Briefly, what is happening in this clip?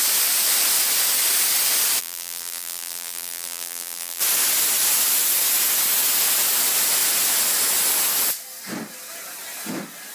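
Steam locomotive No. 13065, an LMS Hughes-Fowler 'Crab' 2-6-0, making a loud, steady hiss of escaping steam from around its cylinders as the train starts.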